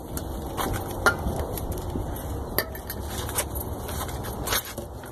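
Irregular scraping and light metallic clicks, about one a second, as gunk is scraped off a metal engine part by hand, over a steady low rumble.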